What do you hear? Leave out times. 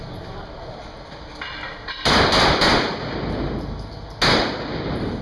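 Handgun shots fired during an IDPA stage, echoing in an indoor range.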